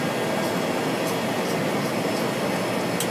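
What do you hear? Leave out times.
Steady drone of a Cessna 208B Caravan's PT6A turboprop engine and propeller, heard from inside the cockpit as the aircraft moves on the ground after landing.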